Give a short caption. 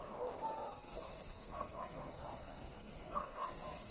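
Night-time insect chorus of crickets: steady high trills, one of them pulsing on and off at a slow even rhythm, with faint short chirping notes beneath.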